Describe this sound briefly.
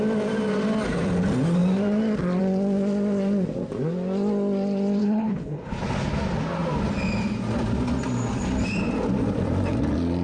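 Rally car engines at full throttle on a gravel stage. The engines climb in pitch through the gears, with sharp breaks between shifts.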